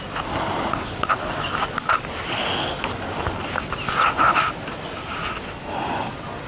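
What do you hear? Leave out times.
Young fighting cockerels sparring.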